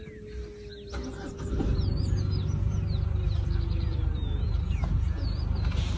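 Birds chirping in short whistled calls over a low, steady vehicle-engine rumble that gets louder about one and a half seconds in.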